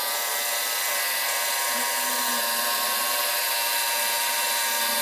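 A small electric motor driving LEGO pneumatic pump cylinders, running with a steady whir made of many steady tones as it pumps up pressure.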